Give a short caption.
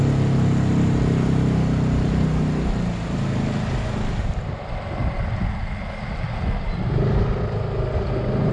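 Outboard motor on an inflatable dinghy running steadily under way.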